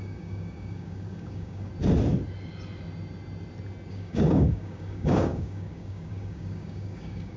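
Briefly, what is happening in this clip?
Steady low background hum, broken by three short, loud thumps.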